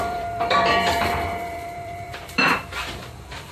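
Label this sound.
cooking pot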